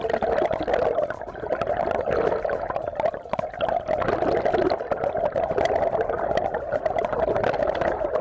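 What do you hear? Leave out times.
Underwater sound picked up by a submerged action camera.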